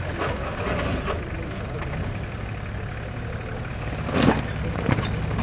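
Off-road 4x4's engine running slowly at low revs as it crawls over rough dirt. A sharp knock comes about four seconds in, and a lighter one about half a second later, as the vehicle works over the mound.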